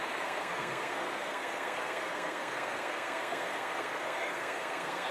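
Steady, even hiss of quiet outdoor background noise with no distinct sounds in it.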